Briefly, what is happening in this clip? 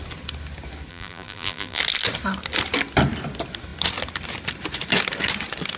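Hand work on a packing machine's cutter blades: irregular metal clicks and knocks, with crinkling of the foil bag film.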